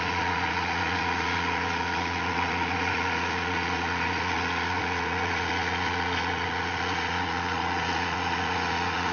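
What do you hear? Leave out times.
IHC 1246 tractor's six-cylinder diesel engine working under load with a Claas Rollant 46 round baler in tow.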